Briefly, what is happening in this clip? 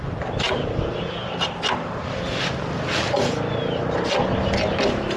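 Scattered sharp knocks and clicks of wood, about a dozen at uneven intervals, as the 2x4 wall plates are handled and marked out for stud layout.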